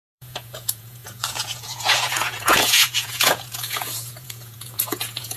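A disc-bound paper planner being handled and fitted into a planner cover: paper and plastic crinkling and rustling with light clicks and taps, the loudest a single knock about two and a half seconds in as the planner goes into the cover.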